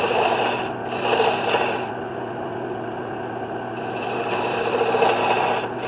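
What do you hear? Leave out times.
Wood lathe running with a steady hum while a turning gouge cuts the outside of a spinning black walnut blank.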